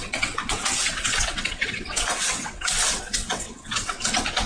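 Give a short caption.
Typing on a computer keyboard: an irregular run of quick key clicks with short pauses between bursts.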